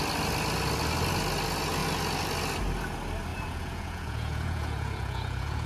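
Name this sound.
tractor engine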